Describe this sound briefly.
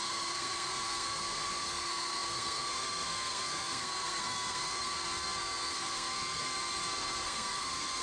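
FPV quadcopter's electric motors and propellers whining steadily in flight, the pitch wavering only slightly with throttle, over a loud hiss of prop wash and wind, picked up by the drone's onboard camera.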